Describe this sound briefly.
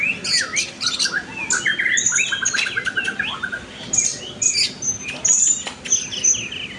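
Several caged blue-crowned hanging parrots (serindit) calling together: a busy mix of sharp high chirps and short falling notes.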